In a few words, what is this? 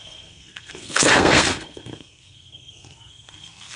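leaves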